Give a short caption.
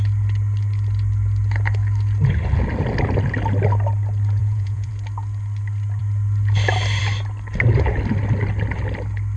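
Underwater scuba breathing through a diver's regulator: three hissing inhales, each followed a little later by a rumble of exhaled bubbles, over a steady low hum.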